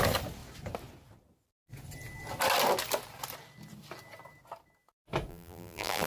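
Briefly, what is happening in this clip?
A car tyre rolling onto and crushing a run of different objects, heard as about seven separate bursts of cracking and crunching with short silences between.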